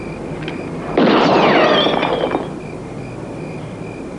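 A single revolver shot about a second in, sharp at the start, with an echoing tail that dies away over about a second and a half.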